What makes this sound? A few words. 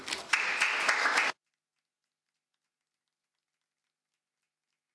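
applause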